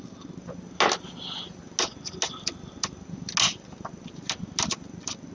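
Small screwdriver working screws out of a laptop's display lid: a run of scattered sharp clicks and ticks, the loudest about three and a half seconds in.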